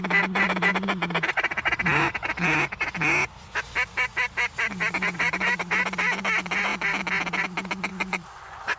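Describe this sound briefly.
Mallard-type duck quacking in fast runs of many quacks.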